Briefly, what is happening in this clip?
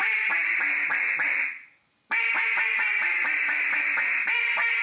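FDWC Juggernaut, a timber-style single-reed duck call, blown in long runs of rapid, loud, raspy duck quacks broken by several brief pauses.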